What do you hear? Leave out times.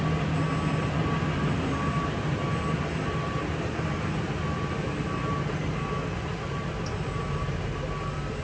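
Diesel engines of heavy road-construction machinery, a road-milling machine and a dump truck, running steadily, with a backup alarm beeping at a single pitch in repeated bursts.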